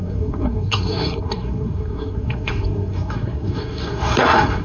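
Close-miked mouth sounds of someone chewing a bite of seafood-boil food: soft wet clicks and smacks. About four seconds in, a short loud rustle, a paper towel being pulled from the roll.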